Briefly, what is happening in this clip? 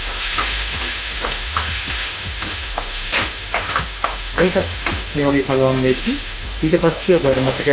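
Chopped onions and ground spices sizzling in oil in a stainless steel pan, stirred with a spatula that scrapes and clicks against the pan.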